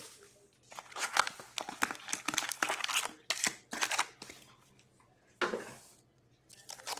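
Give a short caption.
Foil wrappers of Upper Deck Trilogy hockey card packs crinkling and tearing as packs are pulled from the box and ripped open, in irregular crackly bursts with a couple of short pauses.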